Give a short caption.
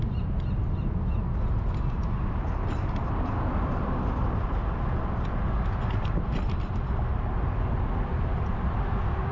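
Steady wind and road noise of a bicycle ride beside city car traffic.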